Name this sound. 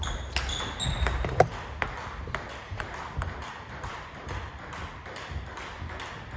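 table tennis ball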